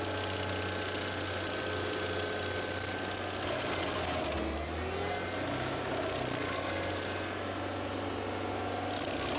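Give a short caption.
Stump grinder running under load, its spinning cutter wheel grinding into an oak stump.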